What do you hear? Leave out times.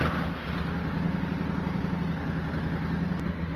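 A 2003 Honda VT750 ACE's liquid-cooled V-twin starting on the button.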